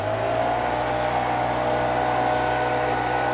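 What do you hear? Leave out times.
A few sharp clicks.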